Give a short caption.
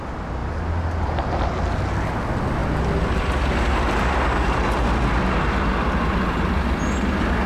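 City bus pulling in to a stop.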